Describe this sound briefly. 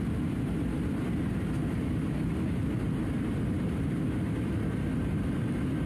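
Steady cabin noise inside a Boeing 737-700 on final approach: its CFM56-7B engines and the airflow over the wing with flaps extended, a constant low rumble with no changes.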